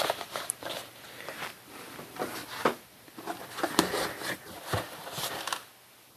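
Cardboard boxes being handled: irregular scraping, rustling and light knocks of cardboard against cardboard as a flat box is slid and lifted out of a larger carton. The sounds stop about six seconds in.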